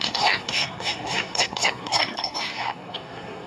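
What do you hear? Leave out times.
Metal spoon scraping ground chilli paste out of a stone mortar and off the stone pestle.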